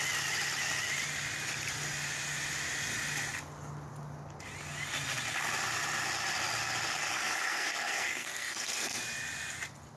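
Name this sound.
chainsaw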